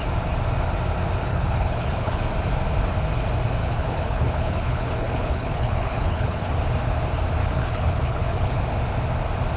羅東林業文化園區, Yilan County - Trains traveling through
Birdsong, Trains traveling through, Traffic Sound
Zoom H6 MS+ Rode NT4
Yilan County, Taiwan